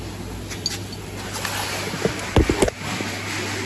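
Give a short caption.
Handling noise in a car's engine bay: a few light knocks as a pair of side cutters is set down.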